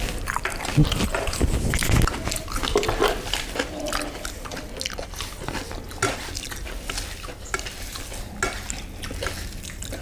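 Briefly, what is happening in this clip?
Close-up eating sounds: chewing and rice being mixed by hand on a plate.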